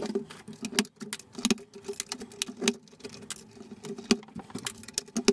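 Plastic keycaps being pulled off a Commodore Amiga 500's Mitsumi keyboard and dropped into a plastic tub: faint, irregular clicks and clacks, several a second.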